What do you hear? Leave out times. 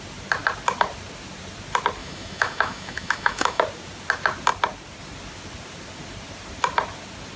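Small plastic push buttons on a Meditech SpirOx handheld spirometer clicking as its menus are scrolled: about twenty short, sharp clicks, singly and in quick runs of two or three.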